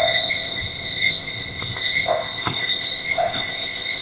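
Steady chorus of night insects: layered high-pitched trilling that pulses without a break, with a few short, faint lower chirps scattered through it.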